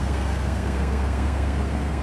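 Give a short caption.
Diesel engine of a Mercedes-Benz-chassis intercity coach pulling away and driving off across a gravel lot. It starts as a deep steady hum.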